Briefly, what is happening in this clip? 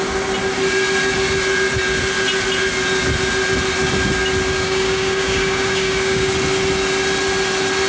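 Tractor running steadily at working speed while towing a planting machine through a field, a constant hum with one strong steady tone over a rushing mechanical noise, with a few faint light ticks.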